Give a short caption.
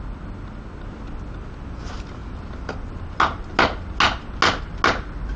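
Batoning: a wooden baton striking the spine of a Böker Bushcraft Plus knife to drive the blade through a branch on a chopping block.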